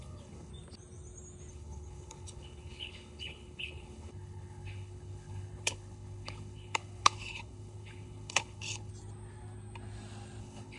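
Metal spoon and fork clinking against a ceramic plate of rice, with four sharp clinks in the second half, and birds chirping.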